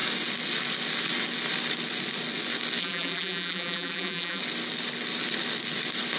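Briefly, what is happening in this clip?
Shielded metal arc (stick) welding: a ZENY 160-amp inverter welder at full output on 220 V burning a 5/32-inch E7018 electrode.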